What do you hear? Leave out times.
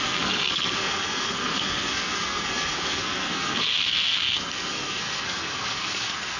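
Skis sliding and scraping over packed snow, with wind rushing over a helmet-mounted camera.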